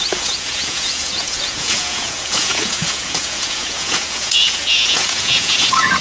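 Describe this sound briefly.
Outdoor ambience around a herd of Asian elephants in roadside scrub: a steady hiss with scattered sharp snaps and crackles and a few brief high chirps.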